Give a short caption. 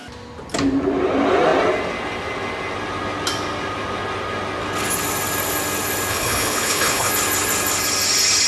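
Metal lathe work on a steel hydraulic cylinder rod: a few sharp knocks and clicks while the rod is trued in the four-jaw chuck.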